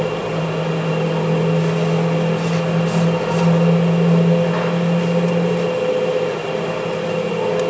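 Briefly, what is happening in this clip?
A steady low hum.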